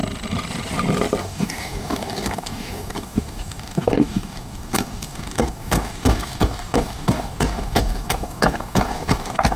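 Wooden pestle pounding in a mortar: a steady run of sharp knocks, about three a second, starting about five seconds in. Before that, a few softer knocks and rustles.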